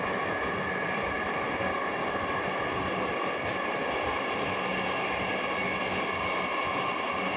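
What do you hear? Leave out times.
Dhaka Metro Rail train heard from inside the carriage while running at speed: a steady electric-train whine of several even tones over the hiss of wheels on rail.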